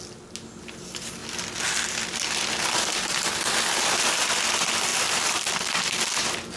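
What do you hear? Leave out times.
A sheet of paper holding leaf trimmings being folded and crumpled up.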